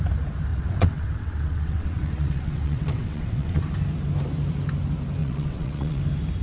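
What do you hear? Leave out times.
A 2012 GMC Sierra 1500's 5.3-litre V8 idling steadily, with scattered clicks and taps from hands working the cab controls and trim.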